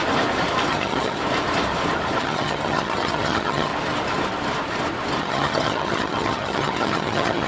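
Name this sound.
car engine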